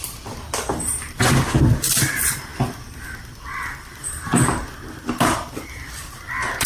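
Cardboard box being handled and its tape seal cut open with a small knife: short scattered scrapes, rustles and taps about a second apart, the loudest near the end.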